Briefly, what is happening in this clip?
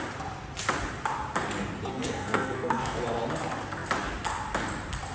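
Table tennis multiball practice.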